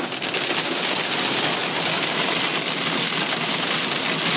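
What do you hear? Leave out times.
Heavy rain mixed with hail beating on a car's roof and windshield, heard from inside the cabin: a dense, steady patter of countless small impacts.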